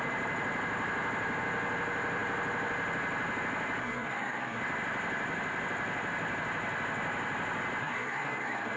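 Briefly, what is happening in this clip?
Mobile rice mill driven by a diesel engine, running steadily while milling paddy.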